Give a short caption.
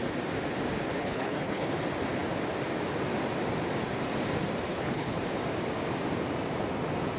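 Pacific Ocean surf breaking offshore, an even, continuous rush of waves with no single crash standing out.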